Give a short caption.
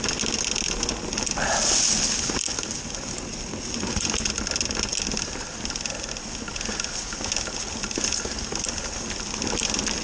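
Mountain bike rolling fast over a leaf-strewn dirt trail: tyres rushing through dry leaves and the bike rattling and knocking over bumps, with wind rumbling on the camera microphone.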